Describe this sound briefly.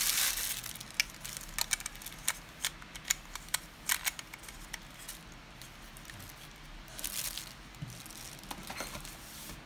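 Camera packaging being handled: plastic and paper rustling and crinkling, with many sharp clicks and taps scattered throughout.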